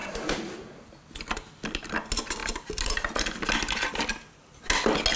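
Kitchen utensils clattering and rattling in a drawer being rummaged through, in a quick, uneven run of clicks with a few louder knocks about four and a half seconds in.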